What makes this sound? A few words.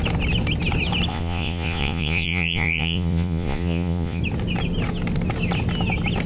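chick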